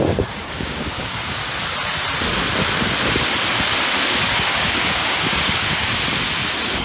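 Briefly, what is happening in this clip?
Sea surf breaking and white water washing up the beach, with wind gusting on the microphone in bursts.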